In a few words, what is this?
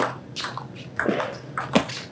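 table tennis ball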